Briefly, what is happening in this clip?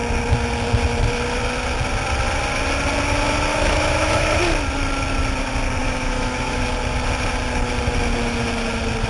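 Suzuki GSX-R sportbike's inline-four engine running at cruising speed on the move.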